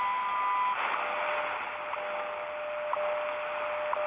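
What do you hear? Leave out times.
WWV shortwave time signal on 10 MHz through a portable radio's small speaker.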